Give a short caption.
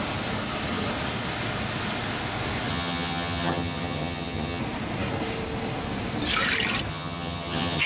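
Pot of instant ramyun boiling hard on a burner, bubbling steadily.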